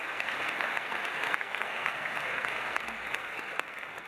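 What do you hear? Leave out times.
A large seated audience applauding steadily.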